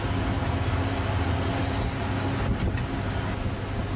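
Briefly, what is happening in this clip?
Steady, dense noise of heavy monsoon rain and wind, with a low rumble of street traffic beneath it and a couple of brief knocks.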